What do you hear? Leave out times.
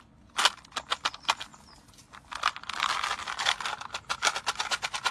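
Rapid clicking and kissing sounds made with the mouth to call a cat.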